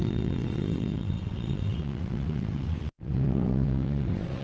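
A motor vehicle engine running, its pitch sliding down and back up as the engine speed changes. The sound drops out for an instant about three seconds in.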